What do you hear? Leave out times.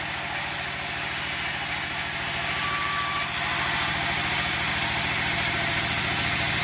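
Large vertical band sawmill running steadily, its motor and blade giving a continuous loud mechanical drone and hiss as a log is fed into the blade.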